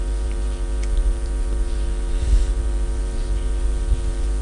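Steady electrical mains hum: a low buzz with a ladder of even overtones, unchanging throughout.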